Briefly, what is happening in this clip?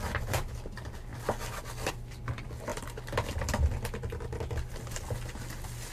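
Clear cellophane shrink-wrap being picked at and torn off a sealed trading-card box. Scattered sharp clicks and taps of fingers and nails on the wrap and box come first.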